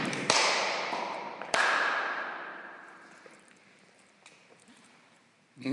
sequenza di bodypercussion javier romero presso il cinquecentesco odeo cornaro